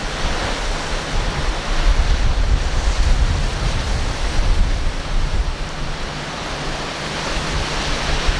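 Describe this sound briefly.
Heavy surf breaking and washing, with wind buffeting the microphone.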